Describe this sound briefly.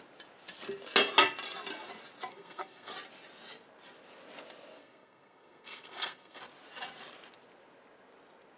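Sheet metal being bent by gloved hands around a steel pipe clamped in a vise: scattered scrapes, rubs and light metallic clicks as the cone blank is worked over the pipe.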